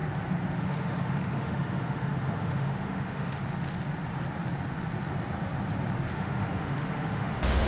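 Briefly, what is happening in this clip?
Mercedes GLE SUV driving on a gravel track.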